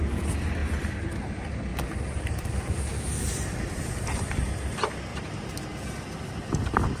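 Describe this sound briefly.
Steady low wind rumble on the microphone outdoors.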